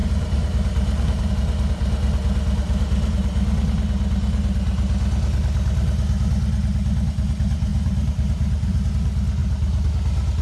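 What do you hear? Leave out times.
A 2012 Harley-Davidson Fat Boy Special's Twin Cam 103 V-twin idling steadily through Cobra exhaust pipes.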